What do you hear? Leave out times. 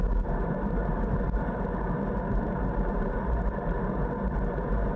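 Steady wind noise and tyre rumble on a bicycle-mounted camera riding along an asphalt cycle path, heaviest in the low end.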